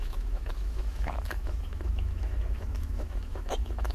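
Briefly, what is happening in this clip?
Close-miked chewing of soft bread, with irregular wet mouth clicks and smacks over a steady low rumble.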